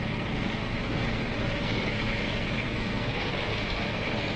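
Tank engine and tracks running steadily as the tank drives along a road, an even continuous noise with no breaks.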